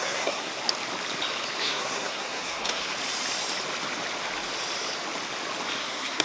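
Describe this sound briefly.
Shallow rocky stream running steadily over stones, a continuous rush of water, with a few sharp clicks over it.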